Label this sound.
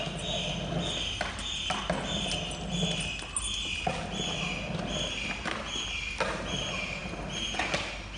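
cicada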